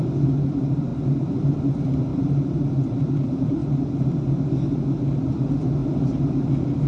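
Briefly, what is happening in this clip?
Steady low drone of a jet airliner's engines and airflow, heard inside the passenger cabin in cruise flight.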